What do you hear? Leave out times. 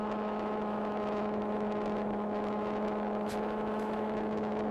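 RC model Spitfire's motor and propeller in flight, heard from the onboard wireless camera: a steady buzzing drone with rushing air noise and a few brief clicks.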